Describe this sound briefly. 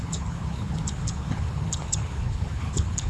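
Low wind rumble on the microphone.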